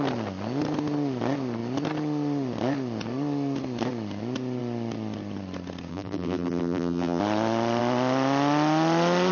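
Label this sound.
motorcycle engine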